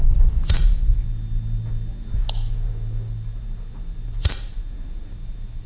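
Handheld lighter flicked three times, about two seconds apart: three sharp clicks of the thumb on the spark wheel.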